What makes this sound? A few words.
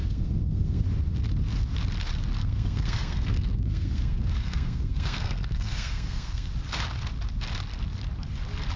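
wind and campfire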